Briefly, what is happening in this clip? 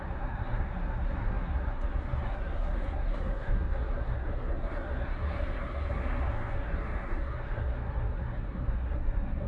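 Van Hool ExquiCity bi-articulated electric bus, batteries charged by a CNG engine, driving along a city road, heard from the driver's cab: low rumble and road noise with a steady whine.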